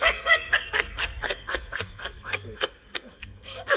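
A man's snickering laugh: a fast run of short breathy pulses, about five a second, that fades after two seconds, with a brief burst again near the end.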